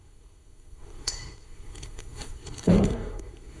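A glass bottle clinks against china with a brief ringing about a second in, followed by faint handling ticks and a dull thump near three seconds as a bottle is set down on the cloth-covered table.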